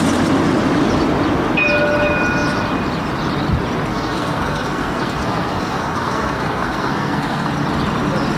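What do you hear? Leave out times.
Street traffic: road vehicles passing one after another, the sound swelling and fading.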